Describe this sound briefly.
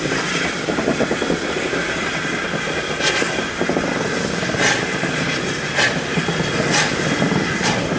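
Steam tank locomotive hauling passenger carriages.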